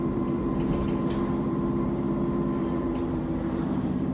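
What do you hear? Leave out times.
Interior of an Alexander Dennis Enviro400 double-decker bus on the move: a steady diesel engine and drivetrain drone.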